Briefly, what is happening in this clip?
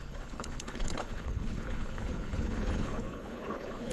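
Mountain bike rolling down a dry dirt singletrack: tyres running over dirt and the bike rattling.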